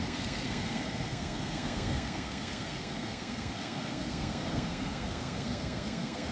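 Rough monsoon sea surf breaking and washing up onto the shore, a steady rushing noise with a heavy low rumble from wind on the microphone.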